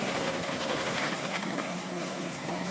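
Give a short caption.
Ditch Witch JT9 directional drill's engine running steadily, a constant hum under a loud rough mechanical noise.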